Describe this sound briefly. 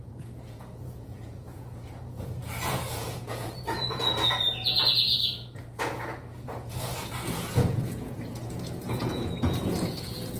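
Water running from a kitchen tap into a sink in spells.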